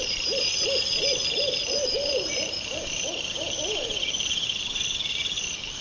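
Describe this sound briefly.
Night insect chorus of crickets and bush-crickets trilling.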